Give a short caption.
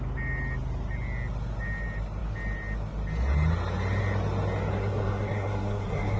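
Diesel engines of heavy earthmoving machines, a wheel loader and a motor grader, running.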